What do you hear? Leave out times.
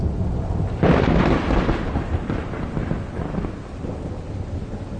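Thunderstorm with rain.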